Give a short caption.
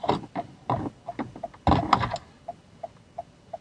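Paper takeout bag and insulated delivery bag rustling as the food is packed.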